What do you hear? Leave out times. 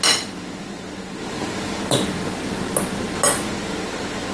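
A metal fork clinking and scraping against a glass mixing bowl while mashing potato and egg.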